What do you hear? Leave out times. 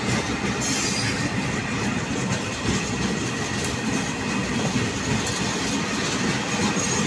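Freight train of tank wagons rolling past.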